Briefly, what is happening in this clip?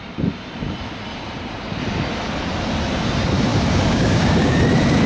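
Boeing 747-400F just after touchdown.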